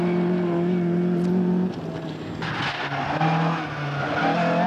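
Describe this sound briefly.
Ford Escort rally car with a 1600cc stage 3 engine, driven flat out on gravel. The engine pitch climbs hard and steps down at each gear change over several passes, with the tyres sliding and spraying gravel.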